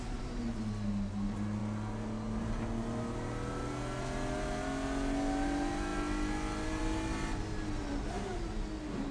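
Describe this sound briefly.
Race car engine heard from inside the cabin on a track lap, its pitch climbing under full throttle and dropping sharply under braking, several times over. Road and tyre noise runs underneath.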